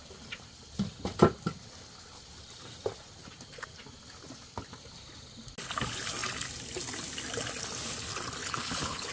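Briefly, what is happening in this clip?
Hands swishing and rinsing green leaves in a plastic basin of water, over a steady trickle of water running into a basin, with a few louder splashes.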